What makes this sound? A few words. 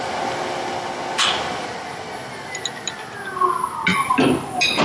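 wood lathe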